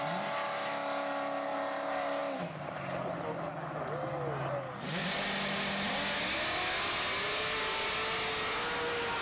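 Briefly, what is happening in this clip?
Car burnouts: engines revving up and down over the hiss of spinning, squealing tyres, in long bursts.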